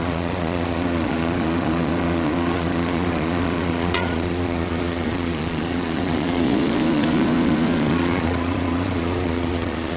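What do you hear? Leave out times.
Adventure motorcycle engine running under way on a dirt track, its pitch rising and falling with the throttle, over a steady rush of wind and road noise.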